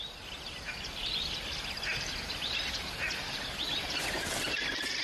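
Outdoor wildlife ambience with faint, scattered bird chirps. Near the end, a louder, steady, high trilling sets in and keeps going.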